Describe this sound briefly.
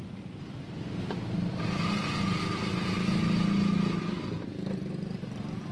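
Street ambience: a continuous rumble of passing road traffic with indistinct voices chattering in the background.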